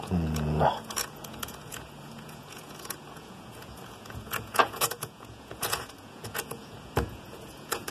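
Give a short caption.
Steel saw chain links of a Stihl MS 194 T chainsaw rattling and clinking as the chain is handled and fitted around the clutch sprocket and onto the guide bar.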